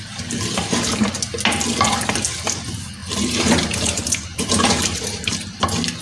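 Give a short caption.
Wooden spoon stirring cubed potatoes through wet tomato masala in a clay pot: irregular scrapes and soft knocks against the pot, mixing the potatoes into the fried masala.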